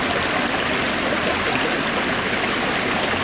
Soundscapes > Nature
Brook In The Park
A gentle stream, softly babbling over smooth stones, recorded with crystal-clear fidelity on the Sony A7 III. The sound is a peaceful and immersive whisper of nature, capturing every delicate splash and murmur with warm, detailed richness.
A7III, ambience, ASMR, audio, babbling, brook, calming, crisp, delicate, field, flow, gentle, high, immersive, murmur, natural, nature, peaceful, quality, recording, serene, Sony, soothing, sounds, soundscape, stream, water